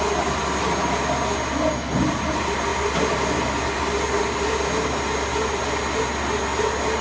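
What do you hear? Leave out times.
Bridgeport Romi EZ Path CNC lathe running with a steady mechanical hum and a few steady tones.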